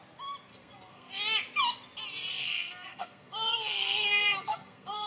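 Newborn baby with respiratory distress syndrome crying: a brief cry, then four longer wails of about a second each, with short breaths between them.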